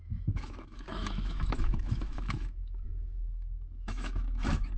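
Rummaging through plastic storage bins and bags: items rustling and clattering in short irregular spells, with a sharp knock near the end, over a steady low hum.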